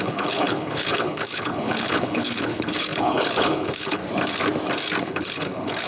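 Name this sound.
ratchet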